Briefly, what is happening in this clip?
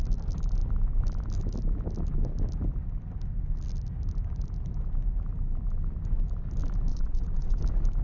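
Car driving on a dirt and gravel track, heard from inside the cabin: a steady low rumble of engine and tyres, with frequent crackling ticks of gravel under the tyres.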